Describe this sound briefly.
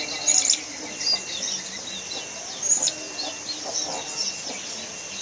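Blue-crowned hanging parrots giving short, shrill, high-pitched chirps in scattered bursts.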